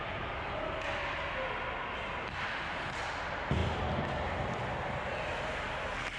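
Ice hockey rink sound during play: a steady noisy wash of skates on the ice and the arena, with one heavy thud about three and a half seconds in and a sharper knock a couple of seconds later.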